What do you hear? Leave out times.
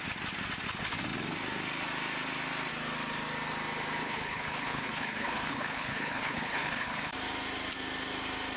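The engine of an MJH1000 hydraulic portable sawmill running steadily just after starting. Its note shifts several times.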